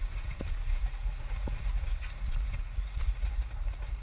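Wind buffeting the camera microphone and tyre rumble from a road bike being ridden over a concrete path, a gusty low rumble, with two light clicks from the bike about a second apart.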